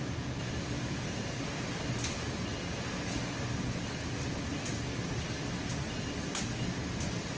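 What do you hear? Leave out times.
Steady rumble and hum inside the passenger car of a moving commuter train.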